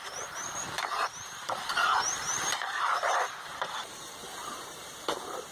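A steel ladle knocking and scraping against a wok as chicken masala is stirred in it, with sizzling; about six sharp clanks spread unevenly through the stirring.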